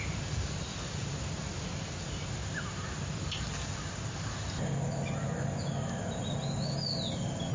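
Birds chirping and calling over a steady low background rumble, with a few short, sweeping chirps in the second half. Near the end a louder sound cuts in abruptly.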